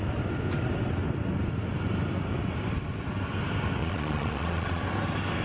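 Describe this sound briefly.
Airbus A330neo's Rolls-Royce Trent 7000 turbofans at takeoff thrust, a loud steady roar with a deep rumble underneath.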